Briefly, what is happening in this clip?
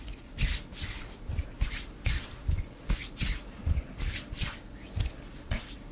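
Hands rubbing together and swishing close to a microphone in quick, uneven strokes.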